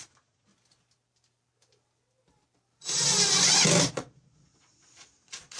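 Cordless drill running a screw into a steel shelf bracket for about a second, around the middle, with a few faint clicks near the end.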